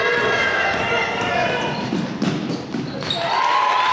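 Basketball bouncing on a hardwood gym floor during play, a few sharp bounces, under voices of players and spectators calling out.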